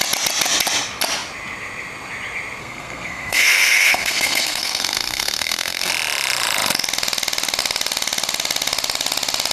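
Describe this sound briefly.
A few clicks and a quick run of taps.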